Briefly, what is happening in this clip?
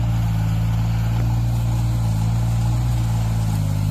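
Diesel engine of a Yanmar YTB800 mini excavator running steadily while it digs, its pitch dipping slightly now and then.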